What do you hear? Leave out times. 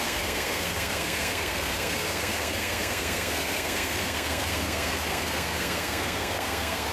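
Shallow rocky creek running over stones in a steady rush of water.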